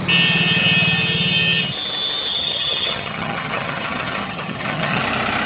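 Police van engine running, with a loud steady many-toned sound over it for about a second and a half, then a thinner high steady tone for about a second. The engine and road noise swell near the end as the van pulls out.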